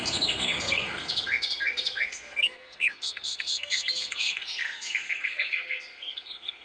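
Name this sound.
birds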